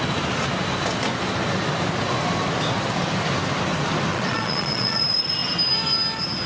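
Steady roadside traffic noise, with a high-pitched squeal from about four and a half to six and a half seconds in.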